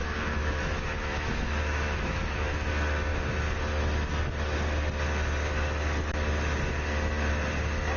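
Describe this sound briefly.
Speedboat's outboard engine running steadily at full speed, heard from on board, with a constant low hum and the rush of water along the hull.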